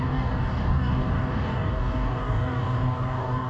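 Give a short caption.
Tandem paramotor trike's engine and caged propeller running steadily at high power for takeoff and climb: a loud, even drone whose pitch barely changes.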